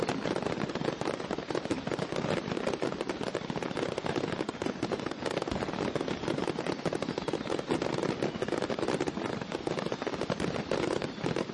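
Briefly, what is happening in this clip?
Fireworks finale.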